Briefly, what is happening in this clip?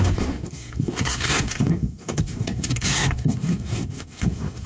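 Nylon storage bag being pulled free of its Velcro mount.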